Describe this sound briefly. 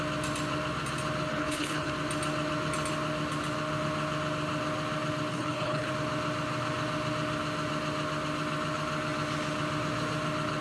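Caterpillar 330F excavator's diesel engine idling steadily, the machine standing still with no digging or swinging, a constant hum under the engine note.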